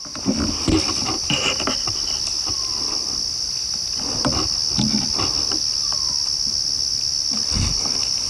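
Steady high-pitched chorus of insects, with scattered short knocks and rustles; the sharpest knock comes about half a second in.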